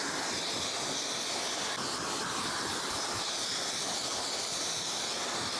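A steady, even hiss with no distinct events, strongest in the high range.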